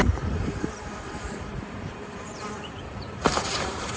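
A march fly buzzing close by, cut off abruptly a moment in, followed by a quiet stretch with faint buzzing and one sharp click near the end.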